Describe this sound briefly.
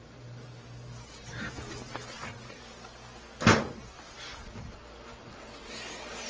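Irregular knocks and clatters of stainless-steel kitchen cabinet doors and panels being opened, shifted and set down, several sharp ones spread through, over a faint steady low hum.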